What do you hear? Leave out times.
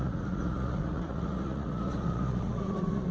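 Inside a MAN Lion's City Hybrid series-hybrid bus.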